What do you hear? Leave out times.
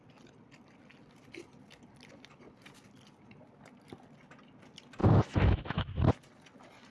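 Close-miked eating: chewing and paratha being torn and dipped by hand, with many small clicks.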